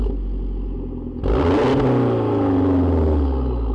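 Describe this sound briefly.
Mazdaspeed 3's 2.3-litre turbocharged four-cylinder, breathing through a catted downpipe and a non-resonated Magnaflow cat-back exhaust.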